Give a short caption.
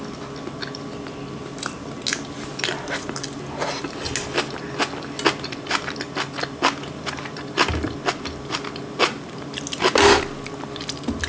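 Close-miked chewing and lip-smacking of braised kimchi eaten by hand: many small wet clicks.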